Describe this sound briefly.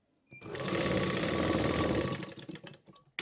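Electric sewing machine stitching through blouse fabric in two short runs.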